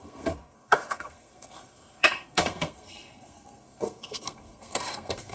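Kitchen things being handled on a counter: a scattering of sharp clinks and knocks at irregular intervals, the loudest a little over two seconds in.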